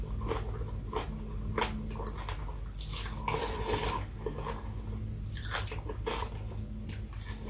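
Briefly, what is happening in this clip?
Close-miked chewing and slurping of khanom jeen rice noodles in spicy papaya salad, with wet crunching of fresh vegetables and raw shrimp, made up of many small clicks and crackles.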